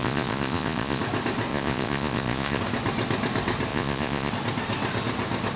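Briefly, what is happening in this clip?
A vehicle engine idling steadily, a low rumble with a fast, uneven flutter.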